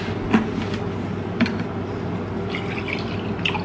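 Water running steadily from a kitchen tap, with a couple of light clicks or clinks.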